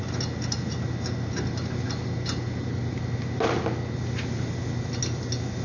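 Light metallic clicks and taps from handling a furnace gas valve and manifold assembly, with one louder knock about three and a half seconds in, over a steady low hum.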